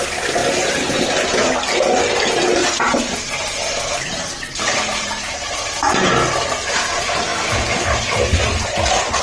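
Water splashing and pouring as sardines are rinsed by hand in steel pots, during the final wash of the cleaned fish. Two sharp knocks stand out, about three and six seconds in.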